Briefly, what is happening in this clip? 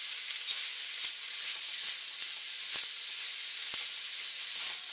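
Fried rice sizzling steadily in a cast-iron wok as it is stir-fried with a slotted spatula. A few light taps and scrapes of the spatula come through the hiss.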